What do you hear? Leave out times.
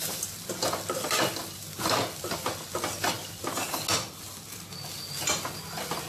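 A spatula stirring fried moringa (drumstick) leaves mixed with peanut powder in a pan: irregular scrapes and taps against the pan, with a few sharper knocks.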